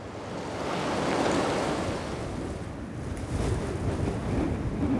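Rushing, wind-like noise that swells about a second in, eases, then gives way to a building low rumble; no clear tones or rhythm.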